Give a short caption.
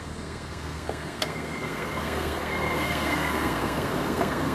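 A vehicle engine running in the background, slowly growing louder, with a few sharp metallic clicks and taps as engine parts are handled.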